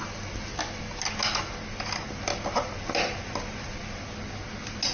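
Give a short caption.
Premier electric sandwich maker being shut: a scatter of light plastic clicks and knocks as the lid is pressed down over the bread and the handle latched.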